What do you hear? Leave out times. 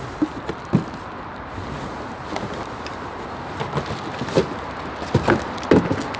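A boxed folding camp chair being unpacked: scattered knocks and scrapes as it is pulled out of a tall cardboard box.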